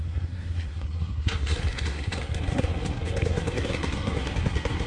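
Off-road dirt bike engine running, growing louder and harsher about one and a half seconds in as it is ridden on.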